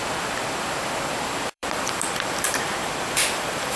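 Steady faint room hiss, broken by a short dropout in the sound a little under two seconds in, followed by a handful of sharp, irregular clicks of computer keyboard keys.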